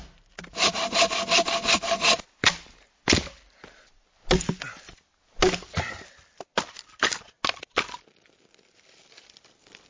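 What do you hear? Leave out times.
Firewood being processed by hand: runs of quick rasping hand-saw strokes through wood, broken by several sharp blows splitting the wood, each with a crack.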